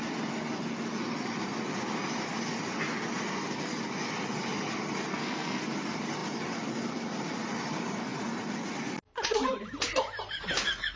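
Gas roofing torch burning with a steady hiss as it heats a roll of torch-on bitumen membrane. It cuts off suddenly about nine seconds in, giving way to a few sharp slaps and a voice.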